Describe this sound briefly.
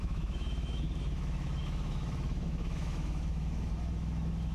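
Steady low engine rumble and road noise of a moving vehicle in town traffic.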